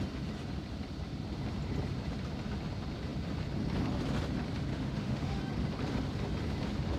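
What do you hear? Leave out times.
Car driving at a steady speed, heard from inside the cabin: a steady low drone of engine and tyres on a rough, wet unpaved road.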